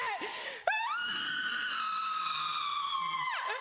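A person's voice in one long, high-pitched scream, beginning about a second in, held steady and dropping in pitch as it trails off near the end.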